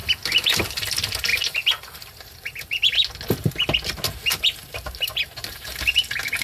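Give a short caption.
Eleven-day-old ducklings peeping in repeated runs of short high chirps, with scattered clicks and knocks as they dabble their bills in a shallow plastic water dish.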